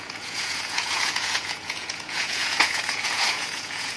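Packaging crinkling and rustling as a parcel is opened by hand, with a small sharp click about two and a half seconds in.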